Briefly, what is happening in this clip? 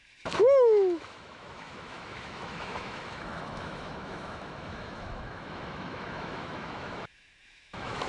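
Rushing river water.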